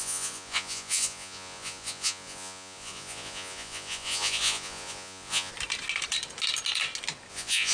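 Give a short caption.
Small screws being driven into the hard plastic body of a vintage Kenner M.A.S.K. Switchblade toy with a hand screwdriver: quick clicking and scraping in several stretches, with short pauses between screws.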